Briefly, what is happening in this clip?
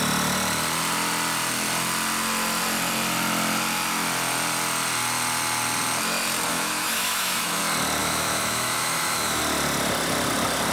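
DeWalt Atomic DCS369 20V compact reciprocating saw cutting through a wooden board under heavy feed pressure, the blade running steadily through the wood.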